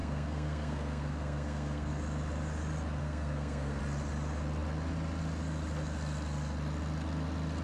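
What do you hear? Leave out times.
Oliver 1600 tractor's six-cylinder engine running steadily under way, heard close up from the driver's seat.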